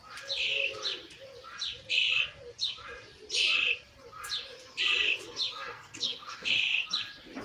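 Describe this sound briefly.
Emu chicks peeping.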